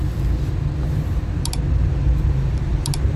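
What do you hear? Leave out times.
Road and engine noise heard from inside a car driving through city traffic: a steady low rumble.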